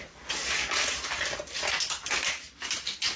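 Slipper soles scuffing and shuffling on a tile floor: a string of soft, irregular scrapes and rustles that stops just before the end.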